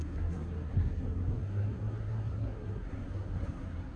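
Outdoor city ambience: a steady low rumble of distant traffic, with a single thump about a second in.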